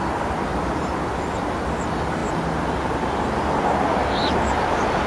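Steady outdoor garden ambience: a low background rumble, with a few faint bird chirps about four and a half seconds in.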